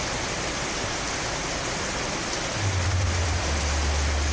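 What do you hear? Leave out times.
Steady rain falling, an even hiss of drops.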